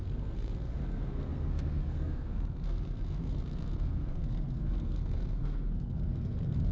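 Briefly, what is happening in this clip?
Car driving on a road: a steady low rumble of engine and tyres.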